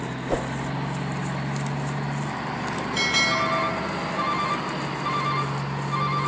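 A truck engine running steadily. About halfway through there is a brief loud blast, and then a reversing alarm beeps at an even pace, roughly once a second.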